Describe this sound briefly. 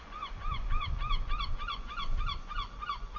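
Herring gull's long call: one drawn-out note.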